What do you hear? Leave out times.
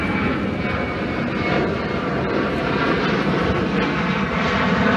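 Jet airliner flying past.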